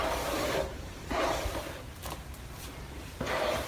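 Hairbrush dragged through long hair in about four separate strokes, each a soft rustle under a second long. The hair has just been taken out of braids and not yet brushed.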